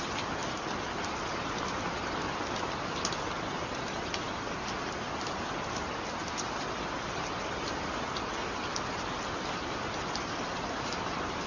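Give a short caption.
Steady rain falling, an even hiss with individual raindrops ticking throughout.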